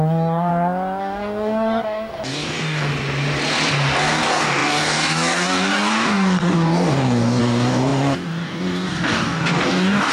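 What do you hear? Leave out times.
Small rally cars on a gravel stage, their engines revved hard and climbing and dropping in pitch through gear changes and corners. Loud spells of gravel and tyre noise come as the cars pass close, one car after another.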